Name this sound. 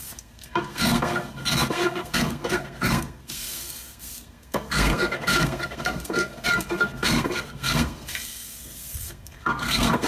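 hand plane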